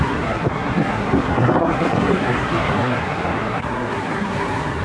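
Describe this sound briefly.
Storm waves breaking over coastal rocks, a steady rush of surging water and foam, with wind buffeting the microphone.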